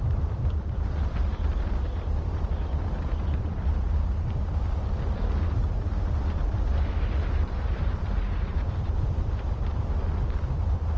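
Wind buffeting the microphone of a camera mounted on the roof of a moving car: a loud, steady, deep rumble, with the car's road noise mixed in.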